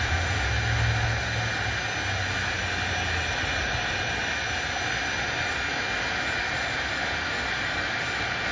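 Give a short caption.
Heat gun running steadily, blowing hot air onto solder seal wire connectors to shrink the sleeves and melt the solder.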